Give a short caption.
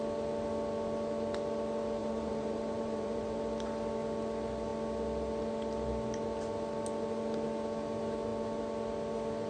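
Steady electrical hum made of several held tones, with a few faint clicks.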